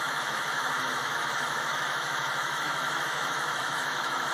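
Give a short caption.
Steady machine drone, an even hum under a hiss, from the power drive running a Douglas A-26 Invader's wing flaps as they extend slowly during a ground test.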